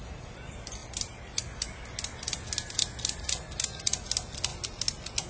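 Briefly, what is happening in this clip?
Ratchet strap being cranked tight.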